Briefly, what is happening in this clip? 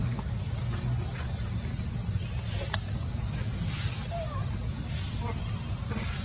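A steady, high-pitched chorus of insects trilling without a break, over a low rumble.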